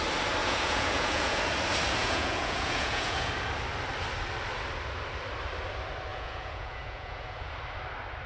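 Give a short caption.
Emirates Airbus A380's four jet engines at takeoff thrust as it accelerates down the runway past the listener, with a deep rumble and a steady high whine.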